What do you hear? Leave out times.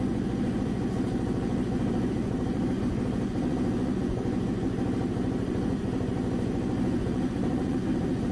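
ATV engine running steadily at an even speed.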